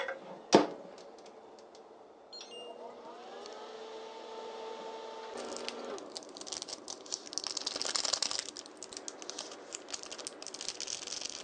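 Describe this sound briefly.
Wooden bowls set down on a table with a few sharp knocks.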